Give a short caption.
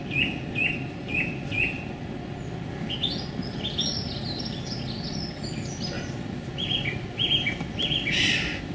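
A small songbird calling over and over: short, clear chirps in quick runs of three to five, with pauses between the runs. The uploader wonders whether it is a wren.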